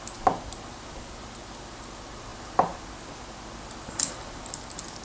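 Allen key of a folding bike multi-tool clicking faintly against a small bolt on a Shimano SPD pedal as the bolt is turned loose: three short metal clicks, about half a second, nearly three and just over four seconds in.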